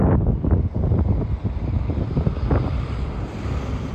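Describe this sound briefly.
A motor vehicle going by, with wind rumbling on the microphone.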